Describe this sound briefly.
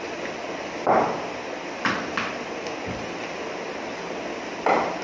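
Five sharp knocks on a hard floor, each with a short ringing tail.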